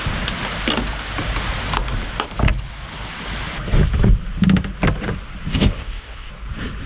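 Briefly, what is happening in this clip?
Steady rain pattering on and around a van, with scattered knocks and clatter throughout.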